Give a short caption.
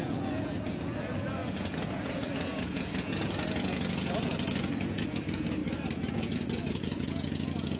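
A motorcycle engine running at idle, a steady rapid pulse, under the chatter of a crowd.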